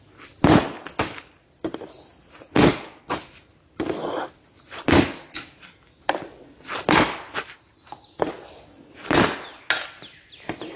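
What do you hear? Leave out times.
Hockey shots.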